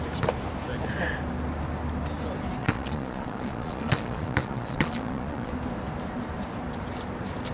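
A basketball bouncing on an outdoor hard court: a handful of single sharp knocks at irregular gaps of about a second or more, over a steady low background rumble.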